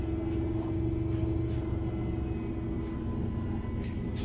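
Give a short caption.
Heuliez GX 337 CNG city bus heard from inside the passenger cabin: a steady low engine rumble with scattered clicks and rattles.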